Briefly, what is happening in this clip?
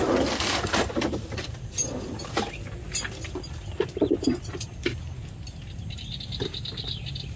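Camp cooking gear being handled: scattered clinks, taps and knocks.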